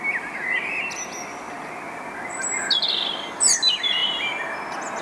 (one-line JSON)
{"title": "tondatei.de: ottostraße köln", "date": "2010-07-13 03:43:00", "description": "vogelsang, straße, straßenbahn", "latitude": "50.95", "longitude": "6.92", "altitude": "53", "timezone": "Europe/Berlin"}